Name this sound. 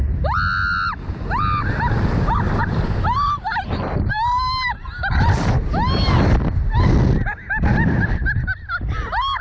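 screaming riders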